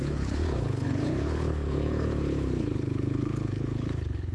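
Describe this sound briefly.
Hengjian CB250 dirt bike's 250 cc single-cylinder four-stroke engine running under way at part throttle.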